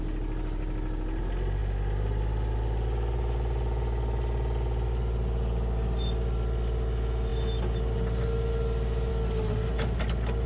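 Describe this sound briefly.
Kubota KH-60 mini excavator's diesel engine running under hydraulic load, with a steady hydraulic whine.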